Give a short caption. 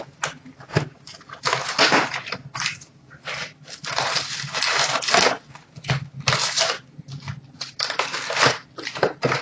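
Hands tearing open and crinkling the packaging of a box of Upper Deck SP Authentic hockey cards and its packs: irregular rips and rustles, some short and some drawn out, with brief pauses between.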